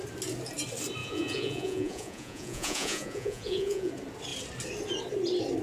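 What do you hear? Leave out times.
Domestic Imam Deen flying pigeons cooing continuously in the loft, several low coos overlapping. A few short sharp clicks stand out.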